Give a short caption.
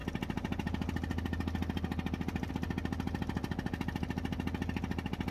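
A small wooden boat's engine running steadily under way, a constant low drone that does not change.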